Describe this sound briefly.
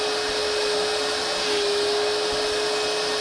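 Vacuum cleaner running steadily, its motor whine wavering and sagging slightly in pitch.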